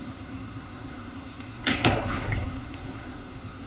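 A stainless steel lid set onto a steel cooking pot about two seconds in: one sudden metallic knock that rings briefly and fades within about a second, over a low steady hum.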